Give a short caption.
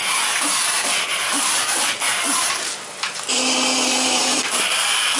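Remote-controlled inflatable flying shark balloon swimming overhead: a rustling, rubbing noise from its foil body and tail drive.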